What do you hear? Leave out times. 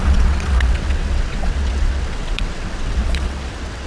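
Steady rain falling, with sharp ticks of drops striking close by, three standing out from the rest, over a low rumble.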